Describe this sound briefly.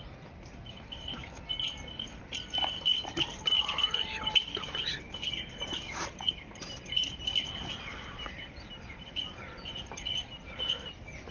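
A Belgian Malinois and a man playing on a tiled floor: scattered taps, clicks and scuffs of paws and shoes, with birds chirping high and repeatedly over a low rumble of wind.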